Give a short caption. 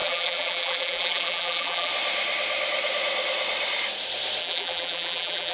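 Belt grinder's running abrasive belt grinding the primary bevel into a steel chef's knife blade: a steady harsh hiss with a low motor hum beneath.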